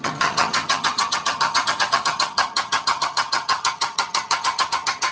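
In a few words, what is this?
metal scraping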